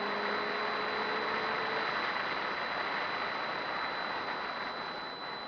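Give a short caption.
Subaru Impreza S204's turbocharged 2.0-litre flat-four pulling hard on track, its revs climbing in repeated rising pulls with gear changes between them.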